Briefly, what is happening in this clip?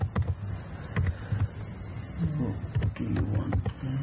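Typing on a computer keyboard: irregular keystrokes in short runs, with pauses between them.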